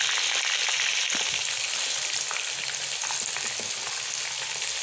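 Masala-coated fish pieces deep-frying in hot oil in a wok: a steady sizzle with scattered small pops and clicks as a slotted metal spoon turns the pieces.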